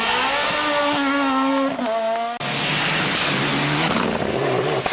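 Rally car engine at high revs, climbing in pitch and dropping briefly about two seconds in. Then, after an abrupt break, a second rally car under hard acceleration, with a lower engine note under a strong hiss of tyre and road noise.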